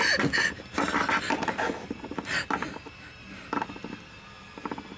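Small plastic toy figures handled and knocked against each other and the tabletop. A loud burst at the start is followed by a quick run of clicks and rustles for about two seconds, thinning to scattered clicks.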